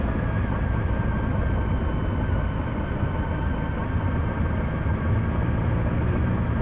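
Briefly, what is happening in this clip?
Motorcycle engine running while riding, over a steady low rumble of wind and road noise.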